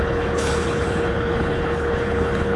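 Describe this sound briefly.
Reversing alarm beeping steadily on an airport fire rescue truck as it backs into the station bay, over its diesel engine running. A few short hisses of air, typical of air brakes, come through.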